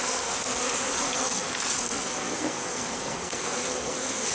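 Honeybees buzzing around a hive they have just been installed into from a package: a steady hum of many bees in flight, with a few faint clicks.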